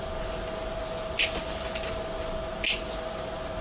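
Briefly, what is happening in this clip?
Three sharp clicks of small hard parts knocking together as things are handled and put away in a storage crate, over a faint steady tone.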